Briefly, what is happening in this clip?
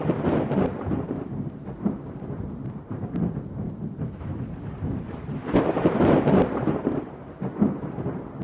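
Thunderstorm: repeated rolls of thunder with sharp crackles.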